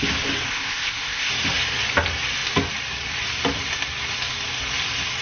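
Chopped onion, bell peppers and spring onion sizzling steadily in oil in a nonstick frying pan while being stir-fried with a wooden spatula. The spatula gives a few irregular knocks and scrapes against the pan.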